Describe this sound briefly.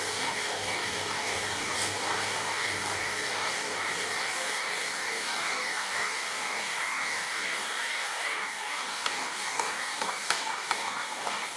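Vacuum cleaner running steadily.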